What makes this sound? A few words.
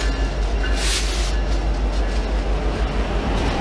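freight train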